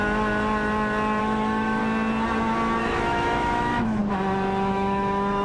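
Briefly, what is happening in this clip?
Honda Civic EG race car's four-cylinder engine under hard acceleration, heard from inside the stripped cabin.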